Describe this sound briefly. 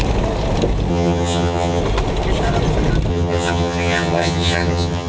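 Car driving on a gravel forest road, heard from inside the cabin: a loud, steady low rumble of engine and tyres on the rough surface.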